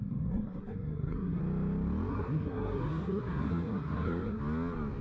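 Yamaha MT-07's parallel-twin engine pulling up through the revs for about two seconds, then revved up and down four or five times in quick succession, about twice a second.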